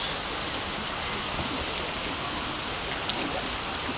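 Steady rushing noise like running water beside an outdoor swimming pool, even throughout with no clear splash or knock.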